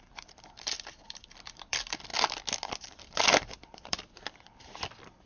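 Foil wrapper of a Bowman baseball card pack being torn open and crinkled by hand: a run of irregular crackling rustles, loudest a little after the middle.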